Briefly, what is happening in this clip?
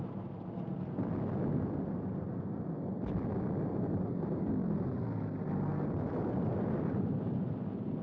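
Battle sound of propeller warplane engines droning, mixed with explosions and anti-aircraft gunfire.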